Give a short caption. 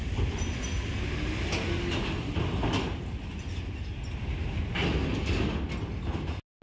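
Heavy coach buses rolling past at low speed: a steady low engine and tyre rumble with scattered clanks.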